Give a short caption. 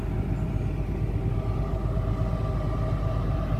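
Steady low drone of a large passenger ship's engines and deck machinery, with a constant hum at a few fixed pitches.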